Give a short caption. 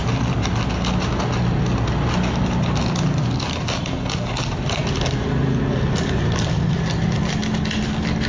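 Baking paper crinkling and rustling as it is pressed and folded into a round metal cake tin.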